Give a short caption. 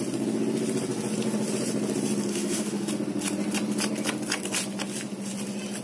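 An engine idling with a steady hum.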